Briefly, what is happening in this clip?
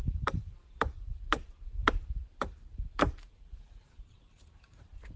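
An axe chopping wood by hand.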